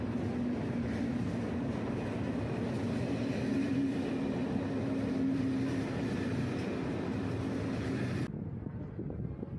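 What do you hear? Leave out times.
An electric-hauled passenger train with an 'Eso' locomotive drawing in past the platform.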